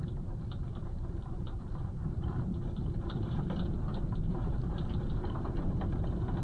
Utena, Lithuania, sounding fence
winter, wind, fence, contact microphones, geophone
Utenos apskritis, Lietuva, 2 February 2021, 16:20